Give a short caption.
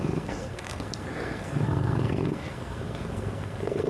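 A domestic cat purring faintly in short rhythmic bouts over a low, even recording hiss, with a few faint clicks.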